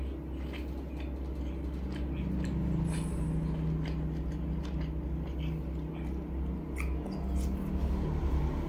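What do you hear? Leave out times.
Close-miked eating sounds: soft chewing with scattered short wet mouth clicks and smacks, over a steady low hum.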